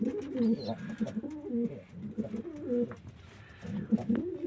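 Several domestic pigeons cooing in a small wooden loft: overlapping low, warbling coos, with a short lull about three and a half seconds in.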